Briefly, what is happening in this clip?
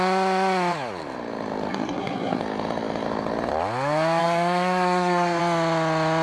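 Stihl MS 200T top-handle chainsaw idling.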